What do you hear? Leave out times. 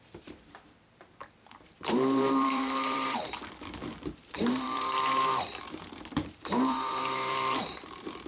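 Electric stick blender run in short bursts, blending soap batter in a plastic measuring cup.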